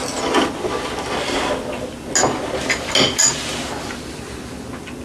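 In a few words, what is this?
spoon and bowl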